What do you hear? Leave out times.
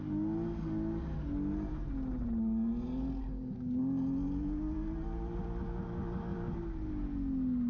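A BMW drift car's engine, heard from inside the cabin, revving up and down over and over as the car slides, with the tires squealing at times.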